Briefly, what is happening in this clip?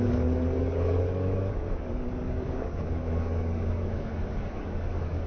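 Suzuki Hayabusa's inline-four engine under way, its revs rising and falling again and again through the gears, over a steady low rumble.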